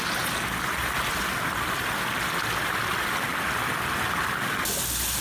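Soaked dal deep-frying in a pot of hot oil: a steady sizzling, bubbling hiss, turning brighter and a little louder about five seconds in.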